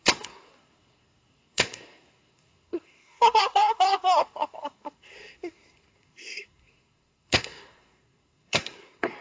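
Paintball gun firing single shots: two about a second and a half apart, then after a pause three more, the last two close together. Between the shots someone laughs loudly for a second or two.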